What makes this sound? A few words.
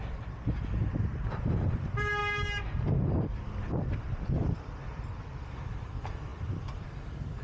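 car horn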